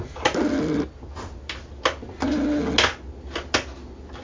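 Small screwdriver clicking and scraping against a stuck screw in a projector's plastic housing, with scattered sharp clicks and two short scrapes about two seconds apart.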